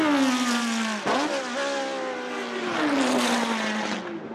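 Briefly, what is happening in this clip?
Historic racing car engines at high revs, loud. The pitch slides down several times and is broken by sharp quick jumps, the blips of downshifts as the cars brake and pass.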